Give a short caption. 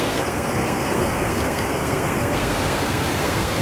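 River water rushing and washing against a concrete embankment.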